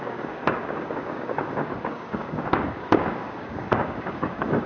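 Aerial firework shells bursting in a continuous barrage: a string of sharp booms, the loudest about three seconds in, over a steady rumble of further bursts and their echoes.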